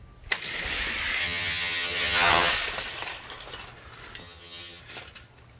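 A sharp click about half a second in as the starting gate opens, then a pack of 1/64 die-cast cars rolling and clattering down a plastic MagTrack gravity track. The rattling swells to its loudest about two and a half seconds in and fades as the cars run on down the track.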